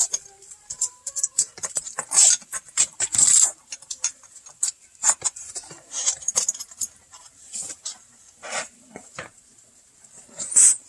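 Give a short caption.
Kittens pawing at, scrabbling over and biting paper coin flips and coin holders in small plastic stands: irregular little clicks, scrapes and crinkles.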